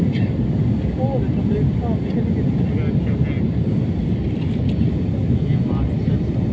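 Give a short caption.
Steady, loud rumble of an airliner's jet engines and rushing air, heard from inside the passenger cabin during takeoff and the initial climb. Faint voices come and go over it.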